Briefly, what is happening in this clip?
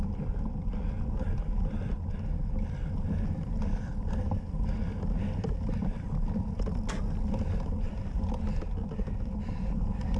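Steady rumble and wind buffeting picked up by a camera mounted on a cyclocross bike riding over rough dirt and grass, with a few sharp knocks from bumps in the ground.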